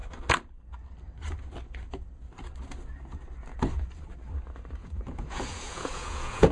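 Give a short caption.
Cardboard retail packaging being opened and handled: scattered clicks, taps and scrapes of box flaps and an inner card tray.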